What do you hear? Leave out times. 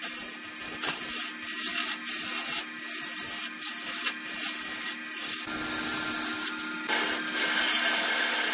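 Turning tool cutting into a jackfruit log spinning on a wood lathe: a rough scraping shave that rises and falls with each pass of the tool.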